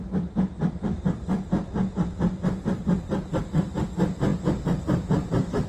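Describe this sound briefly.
Steam locomotive working a goods train, its exhaust chuffing in an even rhythm that grows steadily louder as it approaches.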